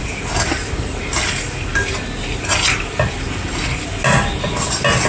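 Hands tossing spice-coated needlefish pieces around in a metal pan, the pieces rubbing and knocking against its sides, with a few sharp knocks on the pan in the second half, the loudest about four seconds in.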